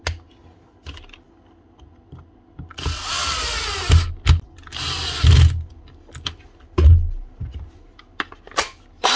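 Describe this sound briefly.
A repaired cordless drill's motor test-run by trigger in about seven short bursts, spinning up and winding down each time, with small clicks and a few knocks between the runs, the loudest a knock a little past the quarter-way mark.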